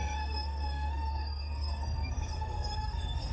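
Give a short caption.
Passenger train cars rolling slowly over a steel girder bridge, their steel wheels giving a steady, high squeal that wavers slightly in pitch.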